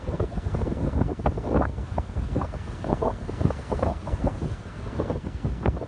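Strong wind buffeting the microphone in irregular gusts, over the rush of heavy surf breaking on the beach.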